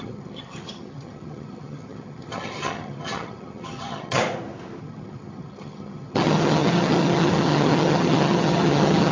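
A few faint handling knocks as a magnetic static pressure probe is repositioned on an air-handler cabinet. About six and a half seconds in, a loud, steady rush of air from the running HVAC blower starts suddenly and cuts off near the end.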